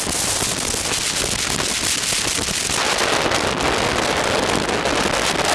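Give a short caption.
Loud wind rush on a helmet-mounted microphone while riding a motorcycle at road speed.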